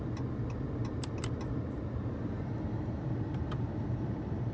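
Steady low hum inside a parked 2020 Jeep Cherokee's cabin, with a few light, irregular clicks.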